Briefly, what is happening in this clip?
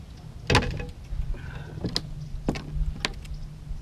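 Handling noises in a kayak as a freshly caught fish is weighed: a few sharp knocks and clicks.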